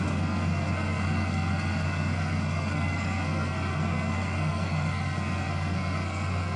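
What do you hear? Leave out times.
Dewulf Mega R3000 self-propelled potato harvester running under load, its diesel engine and working machinery making a steady heavy drone.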